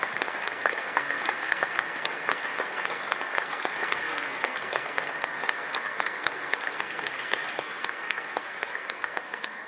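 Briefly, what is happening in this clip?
Audience applauding.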